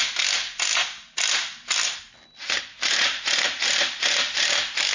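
Hand socket ratchet clicking in quick repeated strokes, about two to three a second, with a short pause midway, as the engine-mount bolts are tightened after sliding the engine forward to tension the drive chain.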